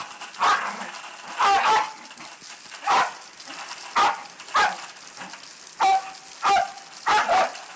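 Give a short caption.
Bull terrier barking and yapping excitedly in quick bouts of short barks as it leaps and snaps at the rain. A steady hiss of falling rain runs beneath.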